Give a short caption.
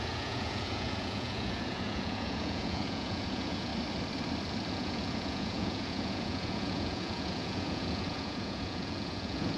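Home-made waste-oil furnace running at full fire: a steady roar of the forced-air burner flame and its electric air blower.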